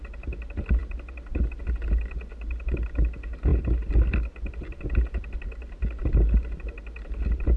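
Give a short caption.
Wind buffeting and riding jolts on a bike-mounted camera's microphone while cycling over a sandy track: a steady low rumble broken by frequent irregular thumps, with a faint steady whine above it.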